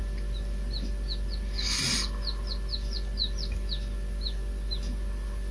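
Newly hatched quail chicks peeping in an incubator: a run of quick, faint, high peeps, about three or four a second, with a brief breathy rush of noise about one and a half seconds in.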